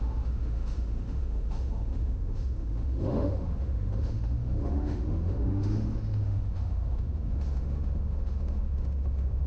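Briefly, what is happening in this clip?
Toyota 4A-FE 1.6-litre four-cylinder engine running as the car moves at low speed, heard from inside the cabin as a steady, heavy low rumble.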